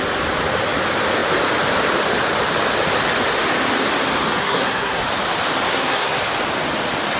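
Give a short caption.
Ocean surf washing over a rocky shoreline: a steady rush of water.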